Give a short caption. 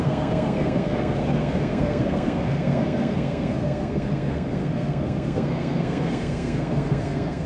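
Stockholm Metro C6 car running on the rails, heard from inside the car: a steady rumble of wheels and running gear with a low hum.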